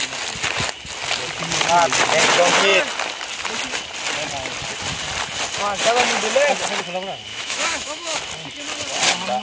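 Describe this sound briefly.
Thin plastic carrier bag full of snack packets rustling and crinkling as a hand opens it and handles it, with people talking at intervals.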